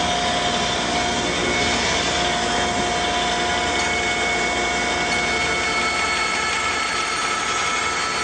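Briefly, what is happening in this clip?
Bandsaw running steadily and cutting through a birch plywood panel, a continuous machine whine with several steady high tones.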